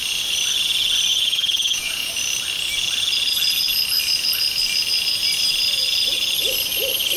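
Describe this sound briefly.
Night insects chirping in regular, repeated high bursts.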